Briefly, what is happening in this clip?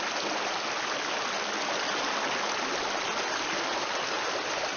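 A rocky river rushing steadily over stones.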